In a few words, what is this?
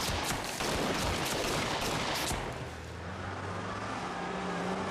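gunfire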